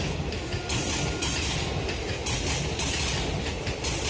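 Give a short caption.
Wheels of a passing passenger train's coaches clattering rhythmically over the rail joints, over a steady rumble.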